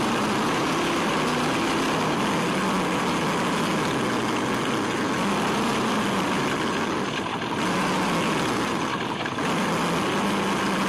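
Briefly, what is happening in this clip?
Onboard sound of a Tamiya Wild Willy 2 radio-control truck driving. Its electric motor and gears whine at a pitch that rises and falls with the throttle, over a steady noise of tyres rolling on paving and gravel.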